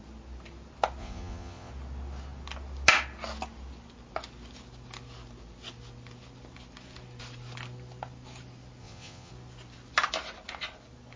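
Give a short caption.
A screwdriver prying at stiff plastic fuel-injector connector clips on a BMW M52TU engine: scattered sharp clicks and taps of metal on plastic.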